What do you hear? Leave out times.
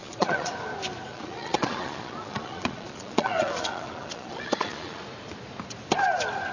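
Tennis rally.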